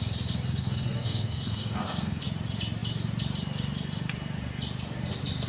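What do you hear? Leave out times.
Velvet-fronted nuthatch calls: high, thin chips coming in quick runs.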